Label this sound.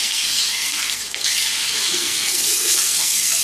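shower spray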